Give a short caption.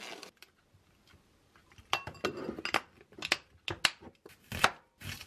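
Kitchen knife chopping on a wooden cutting board.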